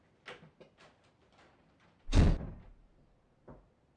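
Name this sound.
door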